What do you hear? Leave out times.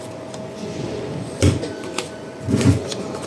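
Scattered clicks, snips and rustles of hands working on a drill battery pack.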